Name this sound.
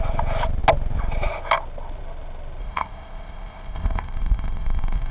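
footsteps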